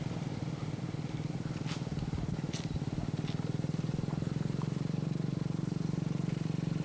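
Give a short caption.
Diesel locomotive engine running with a low, steady rumble that grows gradually louder as the train approaches.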